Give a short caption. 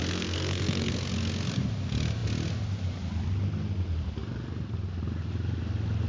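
Quad (ATV) engine running as it churns through a muddy puddle.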